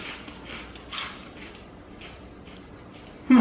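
Chewing crunchy cinnamon twists: a run of crisp crunches, about two a second, that grow fainter as the mouthful is broken down.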